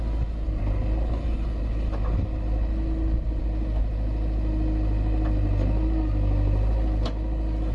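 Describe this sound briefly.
Diesel engine of a JCB 3DX backhoe loader running steadily as the machine digs and loads soil, its tone shifting a little as the hydraulics work.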